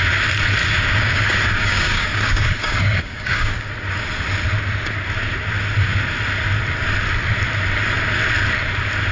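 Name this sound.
skis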